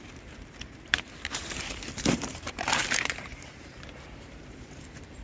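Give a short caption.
Dry, dead Japanese knotweed canes crackling and rustling as a hand pushes through them to pick young shoots.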